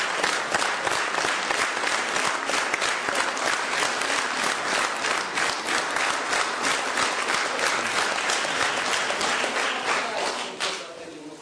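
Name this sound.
applause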